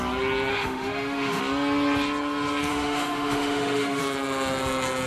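The 40cc MVVS two-stroke petrol engine and propeller of a large radio-controlled Zlin 50LS model plane running steadily in flight overhead. Its pitch rises a little, then sinks slowly as the plane passes.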